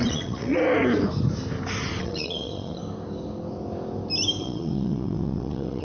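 A young man's drawn-out cry of distress about half a second in, then a few short high bird chirps in the background.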